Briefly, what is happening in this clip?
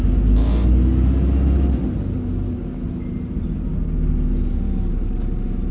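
Diesel bus engine and ZF automatic gearbox pulling the bus along, heard from inside the passenger saloon: a steady low engine rumble that swells and eases as the bus speeds up and slows.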